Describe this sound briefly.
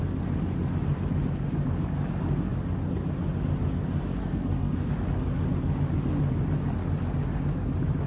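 Jet ski engine running at speed, with water rushing past the hull and wind on the microphone.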